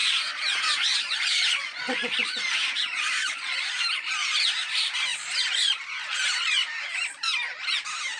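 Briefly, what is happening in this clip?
A flock of rose-ringed parakeets calling.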